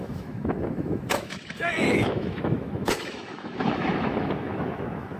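An FMJ mini artillery shell firing: a sharp bang as it lifts from its tube about a second in, then a louder bang as the shell breaks overhead nearly two seconds later. Wind noise on the microphone runs under both.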